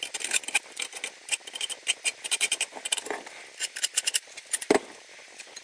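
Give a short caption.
Plastic filler spreader scraping body filler across a rusted steel machine-gun magazine drum. A few separate strokes come first.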